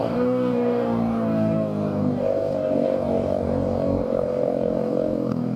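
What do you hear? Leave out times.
Motorcycle engine running on the move, its pitch climbing and falling back again and again as it accelerates and eases off through the gears.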